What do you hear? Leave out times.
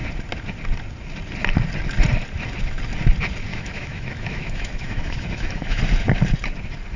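Mountain bike rattling over a rough dirt trail, with tyre and frame noise throughout and a handful of sharp knocks as it hits roots and rocks.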